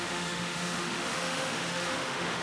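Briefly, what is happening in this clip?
R211 subway train pulling out of the station and accelerating past.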